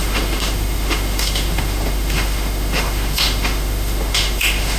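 A person chewing a mouthful of raw tuna sashimi with radish, with faint scattered wet mouth clicks. A few sharper clicks come later, as chopsticks pick food from the plate.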